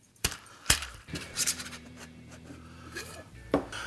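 Stainless steel cocktail shaker tins being opened: two sharp metallic knocks about half a second apart as the seal of the shaker is broken, then light handling and a clink near the end as the separated tins meet the bar.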